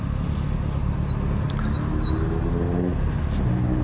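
Honda CBR sport bike's engine running at low revs while rolling slowly, its note rising briefly about halfway through, over a steady low rumble of wind and road noise.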